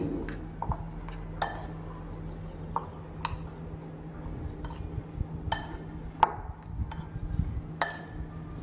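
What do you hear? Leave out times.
Metal spoon clinking against a ceramic bowl as raw egg is stirred into cooked rice: sharp, irregular clinks, over a dozen of them, some with a short ring.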